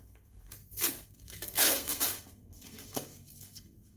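Cardboard box being handled and opened by hand: rustling, tearing noises in two bursts, the louder about two seconds in, then a sharp tap a little after three seconds.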